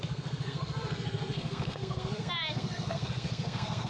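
A steady low motor drone with a fast, even throb, with a brief voice about halfway through.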